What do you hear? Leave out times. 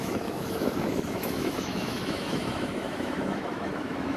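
Caterpillar excavator's diesel engine running under working load, its note rising and falling as the hydraulics move the bucket.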